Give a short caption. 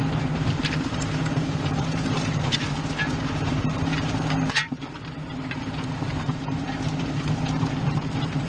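New Holland TN70 tractor's diesel engine running steadily under load as it pulls a disc harrow through weeds and corn stubble, with the clatter and rattle of the disc gangs and frame.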